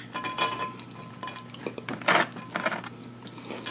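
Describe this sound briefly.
Chewing and biting into crispy breaded fried catfish: irregular crunches of the breading and wet mouth sounds, spaced out with quieter gaps. A faint steady hum runs underneath.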